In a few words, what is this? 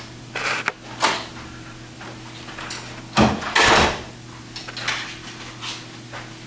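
door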